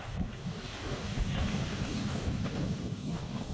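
Strong wind buffeting the microphone in an uneven, gusting rumble, with surf breaking behind it.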